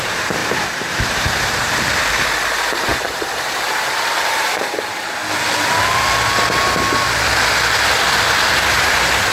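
Fireworks going off: scattered sharp bangs over a dense crackling hiss and a steady low rumble, with a few faint whistles rising and falling.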